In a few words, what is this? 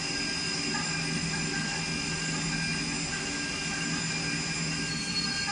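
CNC milling machine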